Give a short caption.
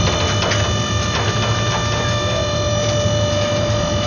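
Motorized overhead ladder rack on a fire engine swinging the ladders down from the roof.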